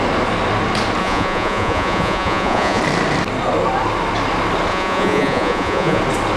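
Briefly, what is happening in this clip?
Steady low hum of a lobby.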